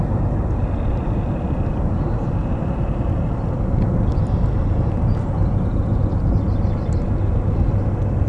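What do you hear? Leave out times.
Steady low outdoor rumble, with faint brief high chirps scattered through it.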